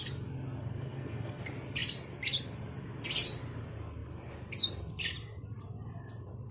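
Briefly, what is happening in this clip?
Two caged lovebirds, a cobalt and a Batman colour variety, calling back and forth with shrill, short chirps.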